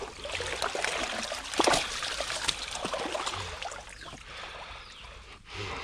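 Shallow water splashing and trickling as a person wades and gropes through it by a gill net, with a louder cluster of splashes about one and a half seconds in.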